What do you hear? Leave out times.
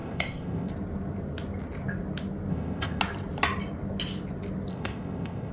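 Metal spoons and forks clinking and scraping on china plates during a meal.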